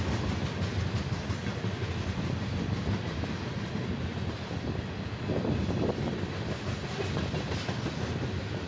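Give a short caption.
Freight train of oil tank cars rolling past, steel wheels clattering on the rails without pause.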